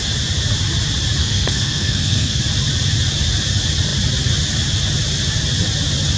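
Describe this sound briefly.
A steady, high-pitched insect chorus, with a low rumble of wind on the microphone underneath.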